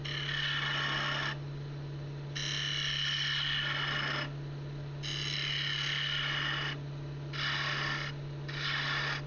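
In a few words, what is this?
wood lathe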